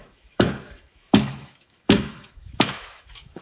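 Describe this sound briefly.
Axe blows chopping branches off a felled tree.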